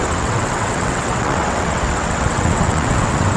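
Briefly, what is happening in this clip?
Outdoor trackside ambience.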